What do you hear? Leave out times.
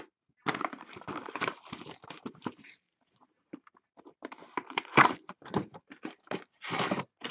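Hands tearing open and crinkling the wrapping of a 2017 Topps Tribute baseball card box and its sealed pack: irregular runs of tearing and crinkling with short pauses between them.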